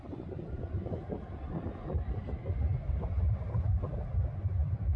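Wind buffeting the microphone in uneven gusts that grow louder toward the end, over the distant sound of a jet airliner's engines on the runway. A faint high whine rises slowly from about two seconds in.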